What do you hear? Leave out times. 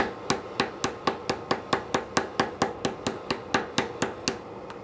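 Blacksmith's hammer forging hot steel on an anvil.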